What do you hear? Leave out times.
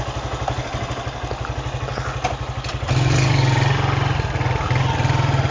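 Small commuter motorcycle's engine idling with an even, steady pulse.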